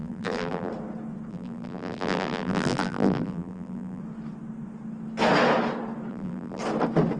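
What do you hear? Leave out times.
Scrap pieces being handled and tossed into a pickup truck's ribbed bed: a string of knocks, clatters and scrapes.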